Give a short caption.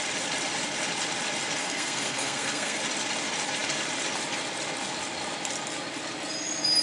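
A metal lathe running steadily with its chuck spinning.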